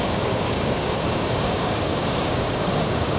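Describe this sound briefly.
The Mekong pouring over Khone Phapheng Falls.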